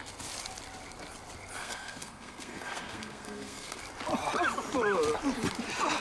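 Footsteps of a group walking through leaf litter and brush, crunching faintly. About four seconds in, louder vocal sounds rise and fall in pitch.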